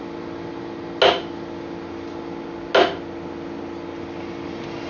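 Wooden mallet striking a wood-carving chisel: two sharp knocks with a short ring, a little under two seconds apart, over a faint steady hum.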